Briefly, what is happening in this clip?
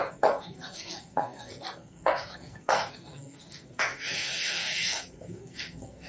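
Chalk writing on a blackboard: a run of short scratchy strokes and taps.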